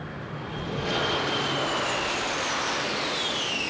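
A large formation of Navy carrier jets flying low overhead. The jet noise swells about a second in, and a high whine drops in pitch as the formation passes over.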